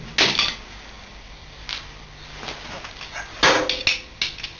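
Metal clanks and knocks as a scroll compressor part is handled and set down on a sheet-metal cabinet top: a few sharp separate knocks, with the loudest, a short ringing clank, about three and a half seconds in.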